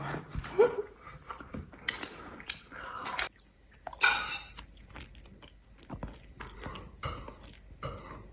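Someone chewing and biting into bread close to the microphone, with scattered short crunches; the loudest bite comes a little over four seconds in.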